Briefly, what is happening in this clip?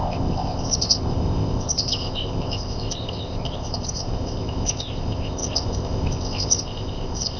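European goldfinches calling, a run of quick high twittering chirps coming thick and fast, over a steady low background rumble.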